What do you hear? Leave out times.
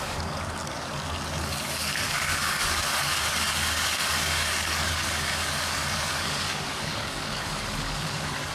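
Steady rush of a shallow rocky river.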